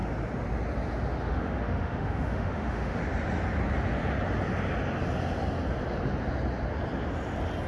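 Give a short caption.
Steady city road traffic: the continuous noise of cars and other vehicles moving along a busy street.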